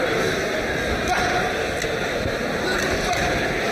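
Indoor boxing-hall crowd murmur, steady and moderate. Three brief sharp sounds stand out, at about a second and a quarter, two seconds and just past three seconds.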